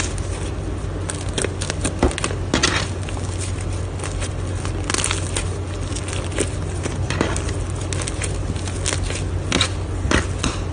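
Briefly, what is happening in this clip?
Thick slime being kneaded, stretched and pressed by hand, giving irregular crackling pops and tearing sounds.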